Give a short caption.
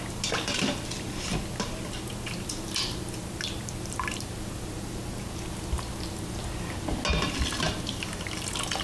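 Chunks of cooked beef being lifted with a plastic slotted spoon out of their cooking liquid in an Instant Pot and dropped into a glass bowl.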